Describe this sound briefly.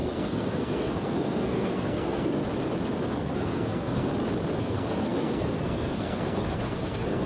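Storm wind buffeting the microphone in a steady, even rush, mixed with heavy surf breaking against the rocks of a jetty.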